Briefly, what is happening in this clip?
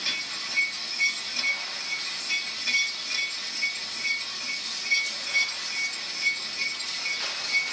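Steel wire hanger PE powder coating machine running.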